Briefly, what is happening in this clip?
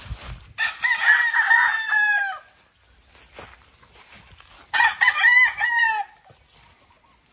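Kelso gamecocks crowing one after another.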